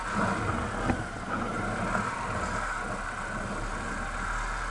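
A motor scooter's engine running steadily as the scooter rolls at low speed, picked up by a helmet-mounted action camera.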